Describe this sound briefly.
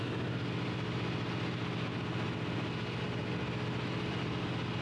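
Heavy diesel engine running steadily with a low hum.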